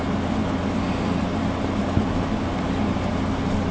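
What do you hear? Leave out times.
Steady low electrical hum of room tone, with no other sound standing out.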